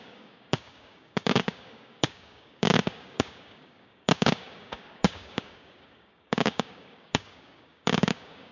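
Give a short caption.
Daytime aerial fireworks: a long run of loud bangs from shells bursting overhead, often two or three in quick succession, each with a short echoing tail.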